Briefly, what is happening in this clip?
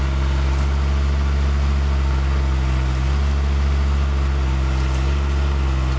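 Chinese mini excavator's engine running steadily under working load as its rake tears into weeds and brush. The engine note shifts now and then as the hydraulics take load.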